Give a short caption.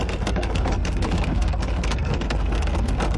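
Heavy storm rain pelting a car's roof and windscreen, a dense unbroken drumming heard from inside the cabin, with a strong low rumble underneath.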